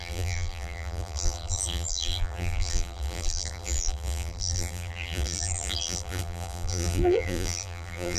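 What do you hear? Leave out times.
Small birds chirping and singing over a low rumble of wind on the microphone. Soft scratching strokes repeat at a steady pace: a garden rake being drawn through freshly cut grass.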